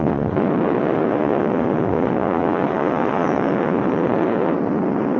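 Cars travelling at highway speed: a loud, steady rush of wind buffeting the microphone, mixed with road and engine noise.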